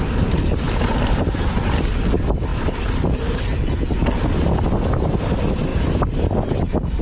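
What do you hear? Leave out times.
Wind buffeting the microphone over the rolling tyre noise and clatter of a mountain bike riding a dirt trail, with frequent short knocks from bumps.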